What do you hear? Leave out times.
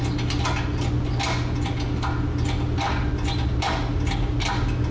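Irregular metallic clinks and rattles from the hoist chain and hardware as the old Dodge 360 engine hangs from an engine hoist and is lifted out of the engine bay.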